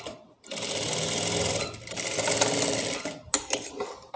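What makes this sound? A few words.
sewing machine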